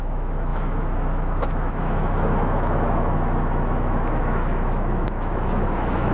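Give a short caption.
Diesel engine idling steadily, a low hum of several held tones.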